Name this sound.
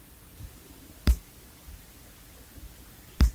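screen tap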